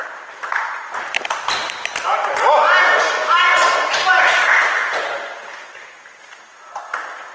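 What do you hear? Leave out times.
Table tennis ball clicking off bats and table in quick succession during a doubles rally.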